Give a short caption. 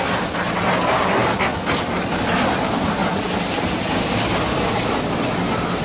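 Concrete-pouring machinery running steadily and loudly: the mixer and the lift's hoist, a continuous mechanical rumble and clatter.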